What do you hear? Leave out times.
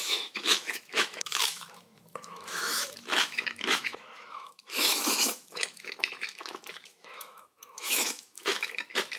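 Close-miked eating: a person biting into and chewing crunchy spicy kimchi, crunch after crunch.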